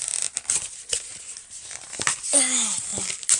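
Doll packaging being worked by hand to free a doll's leg: cardboard and plastic rustling and tearing, with a few sharp clicks and snaps, the sharpest near the end.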